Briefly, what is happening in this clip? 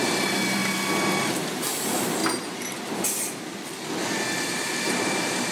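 Machine tool cutting stainless steel under flood coolant: steady machine noise with a high whine while the cutter is in the metal.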